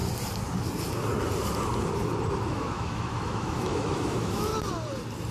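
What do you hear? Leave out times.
Wind rumbling on the microphone over a low, steady background noise like distant traffic.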